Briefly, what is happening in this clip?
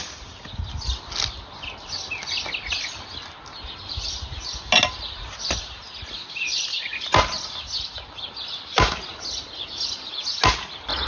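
Long-handled digging tool swung down and chopping into the ground.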